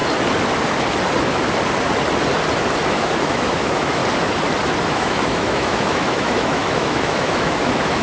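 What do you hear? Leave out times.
Water of a flowing stream running steadily, an even rushing wash with no pauses or changes.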